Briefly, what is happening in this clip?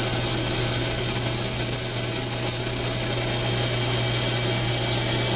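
Bandsaw running with a 1/8-inch, 14-teeth-per-inch blade cutting a tight curve through a glued-up wood blank.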